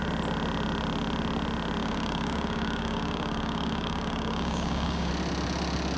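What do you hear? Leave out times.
Small outboard motor running steadily, driving a little fibreglass cruiser along a canal, with a continuous low hum.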